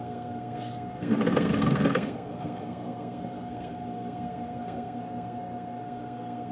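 Electric sewing machine stitching in one short burst of about a second, about a second in, sewing through strips of knit fabric. A faint steady hum and a few light clicks are heard around it.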